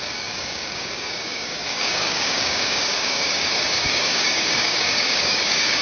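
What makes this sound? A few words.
machinery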